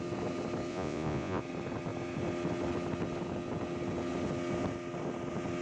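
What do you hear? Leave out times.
Speedboat engine running at speed, with wind on the microphone and water rushing off the hull.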